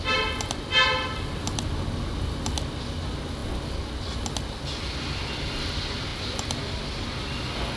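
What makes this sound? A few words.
computer mouse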